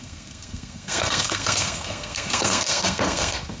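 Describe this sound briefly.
A wooden box being emptied onto a wooden floor: a few light clicks.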